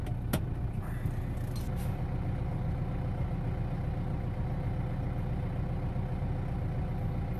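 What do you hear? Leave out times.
Farm tractor's diesel engine running steadily.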